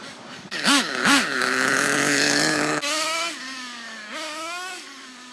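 Nitro RC truck's small two-stroke glow engine revving as the truck drives. About half a second in there are two quick blips, then a high, steady run for about two seconds that cuts back sharply. It revs once more near the end and then falls away.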